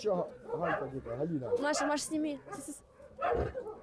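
Several shelter dogs making short, high-pitched calls, mixed with people's voices talking close by.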